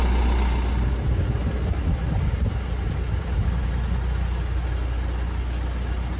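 Diesel engine of the Asa Kaigan Railway DMV93 dual-mode vehicle running with a steady low drone. The drone eases slightly about half a second in, and irregular low bumps and knocks come through after that.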